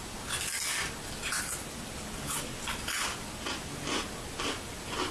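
A person chewing crunchy snack chips: one loud crunch about half a second in, then a string of softer crunches roughly every half second.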